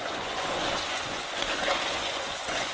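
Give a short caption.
Potato sticks deep-frying in a pot of hot oil, a steady sizzle.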